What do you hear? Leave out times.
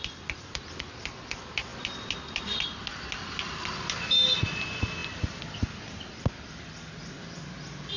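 A barber's hands tapping rhythmically during a head massage.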